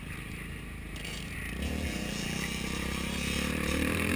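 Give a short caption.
Dirt bike engine revving up and falling back again and again as it is ridden around a motocross track.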